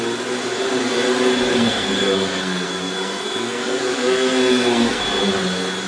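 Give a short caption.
Upright vacuum cleaner running, its motor hum wavering up and down in pitch as it is pushed back and forth over carpet.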